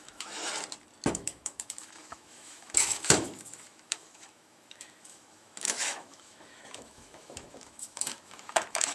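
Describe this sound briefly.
Plastic screen bezel of a Sony VAIO notebook being pried off by hand: irregular sharp clicks and snaps as its clips let go, with a few short stretches of plastic scraping.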